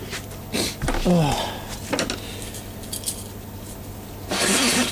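Light clinks and taps of small metal parts being handled. A person gives a short falling hum about a second in, and a half-second breathy nasal rush near four and a half seconds in, from someone troubled by allergies.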